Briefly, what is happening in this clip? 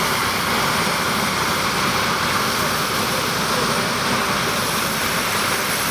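A medevac helicopter's turbine engines running, heard as a loud steady whine and hiss with high tones.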